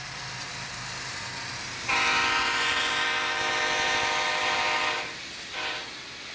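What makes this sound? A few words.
freight train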